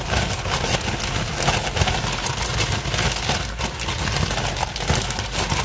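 Zip-top plastic bag being shaken hard, its plastic crinkling and rustling continuously as tofu pieces and seasoning tumble inside to coat them.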